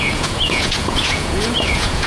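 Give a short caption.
Tennis rally on a hard court.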